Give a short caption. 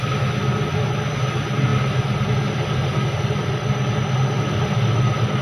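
Stainless-steel boiler-mixer running with a steady motor hum.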